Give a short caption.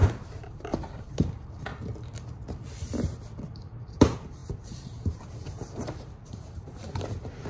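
A knife slitting packing tape on a cardboard box and the flaps being pulled open.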